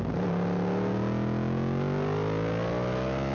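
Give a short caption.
Motorcycle engine heard up close from on board, its revs falling as it slows for corners and climbing again through the gears, with short breaks at the gear changes. A rushing noise of wind runs under it.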